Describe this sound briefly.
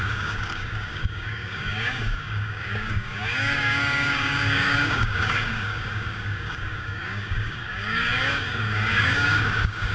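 Racing snowmobile's two-stroke engine revving up and dropping back again and again along the track.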